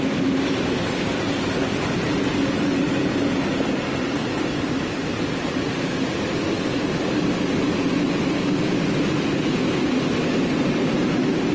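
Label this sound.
freight train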